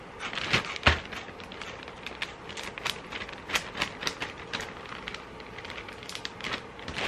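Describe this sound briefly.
Plastic zip-top bag crinkling, with small clicks as its seal is pressed shut.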